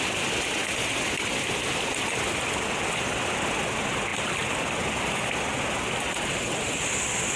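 Steady rush of river current over a shallow riffle, with a few short splashes and clicks as a hooked smallmouth bass thrashes and is grabbed by hand in the water.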